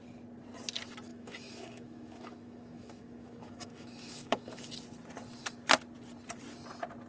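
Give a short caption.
A sheet of paper being handled, bent and slid on a desk, rustling and scraping faintly in short bursts, with a few sharp taps.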